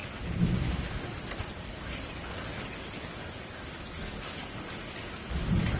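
Low rumble from the stormy sky ahead of a rainstorm, swelling twice, about a second in and again near the end, over a steady hiss with faint ticking.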